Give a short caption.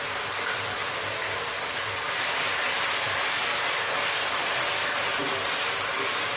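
Chicken breast pieces sizzling in hot cooking oil and sesame oil in a wok, a steady loud frying hiss. A spatula stirs the pieces in the later part.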